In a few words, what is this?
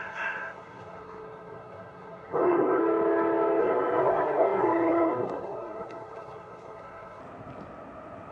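train horn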